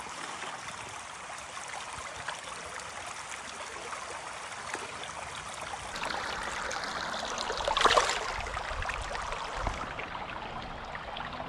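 Shallow river water running steadily over stones. A brief louder splash in the water comes about two-thirds of the way through.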